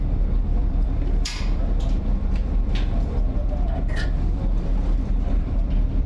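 A ferry's engine running steadily under way: a loud, continuous low rumble with a few short knocks and clicks over it.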